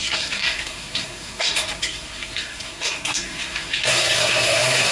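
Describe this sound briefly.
Hands being lathered, with small clicks and rubbing sounds.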